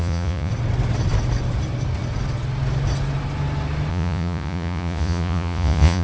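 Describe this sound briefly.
Sports car engine running while driving.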